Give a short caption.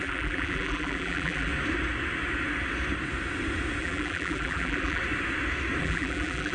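Steady rush of airflow over the helmet camera's microphone during a paraglider flight, loud and unbroken.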